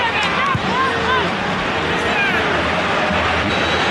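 Football match sound: a steady stadium crowd noise with several short shouts from voices on or near the pitch. There is a single low thud of the ball being kicked about a second in.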